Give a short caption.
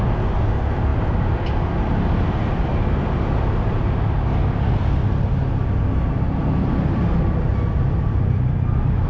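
Road traffic heard from a moving motorcycle on city streets: a steady low rumble of engines and road noise.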